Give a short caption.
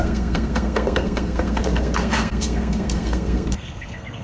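A dog making a few short whining calls over a steady low hum and scattered clicks.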